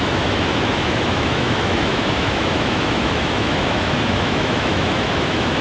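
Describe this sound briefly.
Small waterfall: water pouring over a rock ledge into a river pool, a steady, unchanging rush.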